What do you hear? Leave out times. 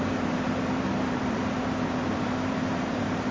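Cincinnati 750-20 VerciPower CNC horizontal/vertical mill running with a steady hum while its table is jogged along the X axis with the handwheel pulse generator.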